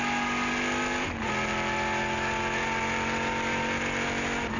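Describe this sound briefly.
Pontiac Firebird race car's engine, heard from inside the cockpit at racing pace. It climbs in pitch under full throttle.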